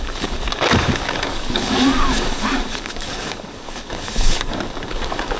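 Footsteps crunching in snow and the rustle of tent fabric and straps as a hard-shell rooftop tent is pulled closed by hand, with a sharp knock about half a second in.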